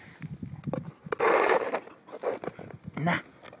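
A whippet mouthing and tugging at a plastic frisbee on paving stones: scattered clicks and scrapes, with one louder half-second noise about one and a half seconds in.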